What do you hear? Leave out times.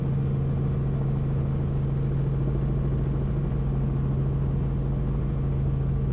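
Helicopter in flight, heard from inside the cabin: a steady, unbroken drone of rotor and engine with a strong low hum and a deep rumble beneath it.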